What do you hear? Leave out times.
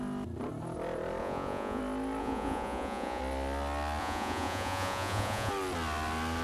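2019 Kawasaki Ninja 250's parallel-twin engine through a loud, tinny-sounding custom exhaust, pulling through the gears: the pitch climbs with the revs and drops at each upshift.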